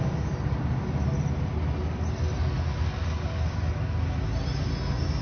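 Road traffic noise, with a heavy vehicle's engine running steadily at low pitch. A faint high whine joins about four and a half seconds in.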